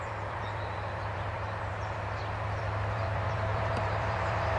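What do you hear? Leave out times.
SNCF CC 72000-series diesel locomotive hauling a passenger train.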